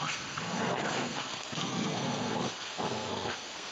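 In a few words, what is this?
dog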